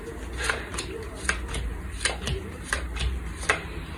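Spanish playing cards being dealt onto a cloth-covered table: about six soft, sharp card snaps spread over a few seconds.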